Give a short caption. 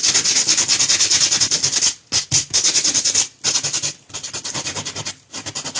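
Hand-sanding the back of a cured resin snowflake candle holder: rapid back-and-forth scraping strokes in runs, broken by short pauses.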